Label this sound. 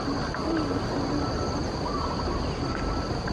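insects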